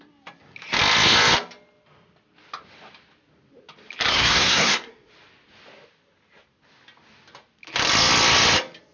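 Cordless impact wrench hammering bolts tight on a steel bash plate in three short bursts, each under a second, about three to four seconds apart, with light metal clicks between them.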